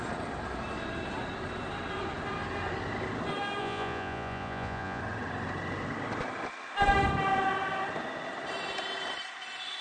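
Street traffic heard from a moving motorcycle: steady engine and road rumble, with vehicle horns honking, briefly about a third of the way in, loudest in a sharp blast about two-thirds through, and again near the end.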